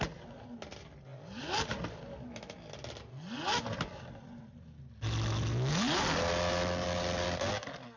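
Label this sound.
car engine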